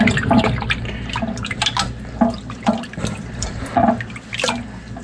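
Water sloshing and splashing in a plastic bowl as a hand swishes fish fillets around in it, in irregular splashes and drips, one of the loudest about four seconds in.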